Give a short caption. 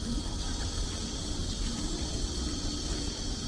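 Insects shrilling in a steady, continuous high drone, with faint voices of people talking some way off underneath.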